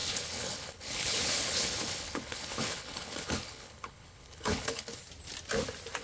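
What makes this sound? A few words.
chopping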